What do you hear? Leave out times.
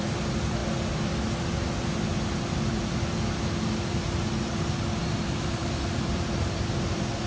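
Northwood TA125MT 3-axis CNC router running: steady machine noise over a low hum.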